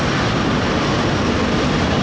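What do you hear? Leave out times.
Twin-engine jet airliner's engines running at takeoff power, a steady loud rush, as it accelerates down the runway toward rotation.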